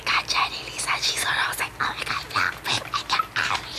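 A woman whispering in short, breathy bursts, very close to the microphone.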